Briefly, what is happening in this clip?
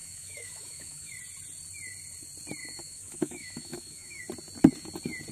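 Night insect chorus by a small river: a steady high-pitched drone.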